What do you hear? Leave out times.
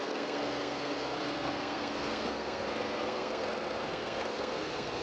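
A machine's engine running steadily: an even, loud rush with a low, steady hum underneath.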